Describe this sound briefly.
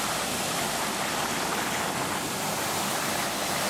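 Apple washing machine running: water churning and bubbling hard in its stainless-steel tank, a steady rushing noise like heavy rain.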